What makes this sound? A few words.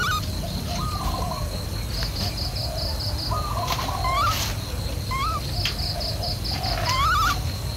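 animal calls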